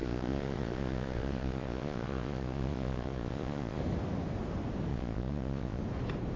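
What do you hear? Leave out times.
Sea surf washing over a rocky shore, mixed with wind rumbling on the microphone: a steady, dense noise with a few faint clicks.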